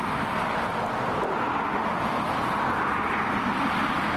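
Boeing 777F's GE90 turbofan engines running at low power as the freighter rolls slowly along the runway after landing: a steady, even jet rush.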